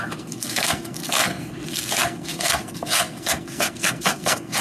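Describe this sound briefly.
Knife chopping scallions and garlic chives on a cutting board.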